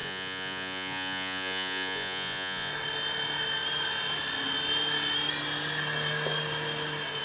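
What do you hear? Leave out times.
Small three-channel indoor RC helicopter flying, its electric motors and rotors making a steady whine and hum that wavers slightly in pitch as the throttle changes.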